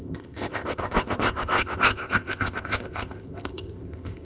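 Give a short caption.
A pizza-cutter wheel rolling through the baked crust of a pizza: a run of quick, scratchy, crackling clicks as the crust breaks under the blade, over a faint steady hum.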